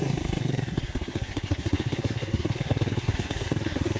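Pit bike's small single-cylinder engine running at low revs as the bike rolls slowly along. The revs rise and fall briefly at the start, then stay steady.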